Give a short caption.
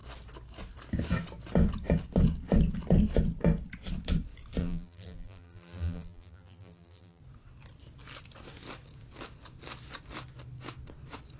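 Close-miked chewing of crisp lettuce salad.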